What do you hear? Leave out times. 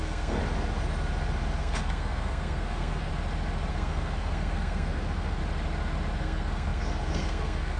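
Volvo G940 motor grader's diesel engine running steadily with a low rumble.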